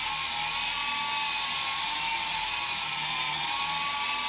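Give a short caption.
Small electric RC helicopter in flight, its motor and rotors giving a steady high-pitched whine that wavers gently up and down in pitch as it hovers and moves about.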